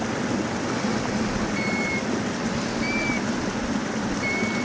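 Steady wash of water at a shallow, stony lakeshore, with a bird's short, flat whistled note repeating four times at uneven intervals of roughly one to one and a half seconds.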